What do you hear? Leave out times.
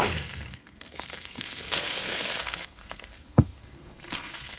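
A dog barking, about ten short barks, some in quick runs of three.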